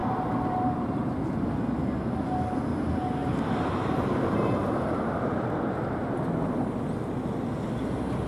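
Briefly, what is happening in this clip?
Škoda 26T low-floor electric tram rolling in on its rails and slowing to a stop: a steady running rumble.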